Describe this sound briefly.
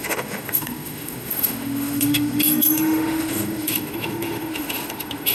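Scattered metal clinks and taps as a stainless steel pump impeller is handled and seated in a lathe's four-jaw chuck.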